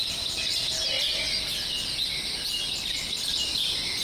種瓜路4-2號, TaoMi Li, Puli Township - Early morning
Crowing sounds, Bird calls, Early morning
Zoom H2n MS+XY